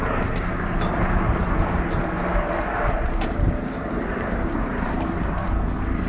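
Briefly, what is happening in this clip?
A steady, distant engine drone with a low, uneven rumble beneath it.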